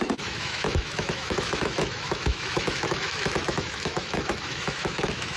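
Aerial fireworks going off: dense, rapid crackling pops from gold crackle bursts, several a second, with a couple of deeper booms about a second and two and a half seconds in.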